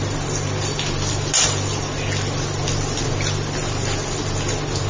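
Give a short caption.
Hot oil sizzling faintly in an aluminium kadai of fried onions and garlic.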